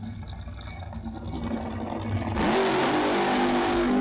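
Nitro Funny Car engine idling with a low rumble, then about two and a half seconds in going to full throttle in a sudden, very loud blast for under two seconds, cut off sharply near the end: a burnout at the starting line.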